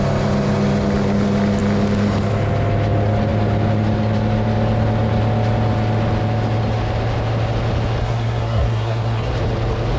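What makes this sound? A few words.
outboard motor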